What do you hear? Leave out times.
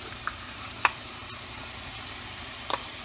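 Shrimp, onion and tomato frying in oil in a steel pot: a steady faint sizzle with scattered small pops.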